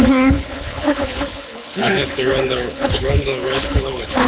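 Africanized honeybees (killer bees) buzzing close around the microphone, single bees flying past so that the buzz wavers up and down in pitch, with a louder pass near the end.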